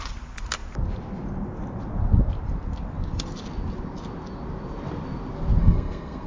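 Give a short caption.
Power drill run in several short bursts.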